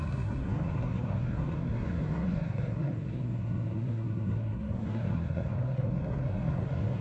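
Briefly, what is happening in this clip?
1976 Yamaha RD400's two-stroke parallel-twin engine running under the rider at low speed.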